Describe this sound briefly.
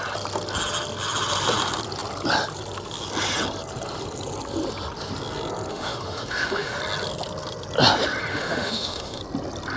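Spinning reel being wound in against a hooked fish, its gears and ratchet whirring in spells as line comes in.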